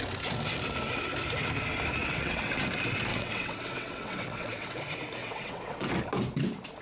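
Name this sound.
dry ice, toy train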